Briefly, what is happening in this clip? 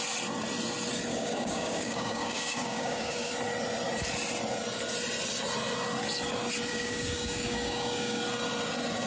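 Vacuum cleaner running steadily with a constant whine as its nozzle sucks dust and debris out of a car's glovebox cavity, with occasional scrapes and knocks from the nozzle.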